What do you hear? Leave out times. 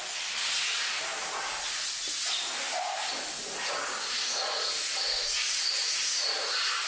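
Steady loud hiss with a faint high-pitched tone running above it.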